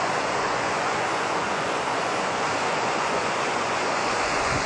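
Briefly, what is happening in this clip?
Water running and splashing in a garden water channel and fountain: a loud, steady rush.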